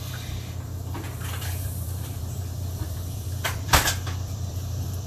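Steady low hum, with a sharp knock or click, heard twice in quick succession, about three and a half seconds in.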